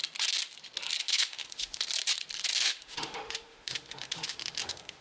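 Clear packing tape pulled off the roll in several short noisy pulls, with crinkling from plastic bags being handled.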